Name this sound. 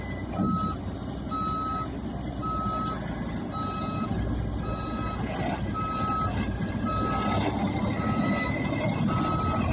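backup alarm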